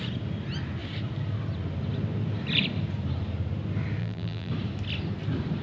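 Birds chirping: a few short high calls, the loudest about three seconds in, over a steady low rumble.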